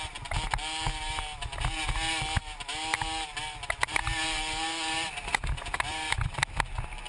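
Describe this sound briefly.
Dirt bike engine revving hard on a motocross track, its pitch climbing and dropping again and again as the rider accelerates, shifts and backs off. Wind buffets the microphone and the bike jolts over rough ground.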